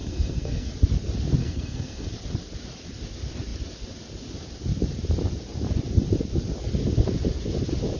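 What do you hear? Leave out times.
Wind buffeting the microphone.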